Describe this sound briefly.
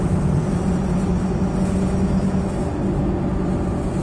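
VDL SB200 bus with Wrights Pulsar body heard from inside the saloon while under way.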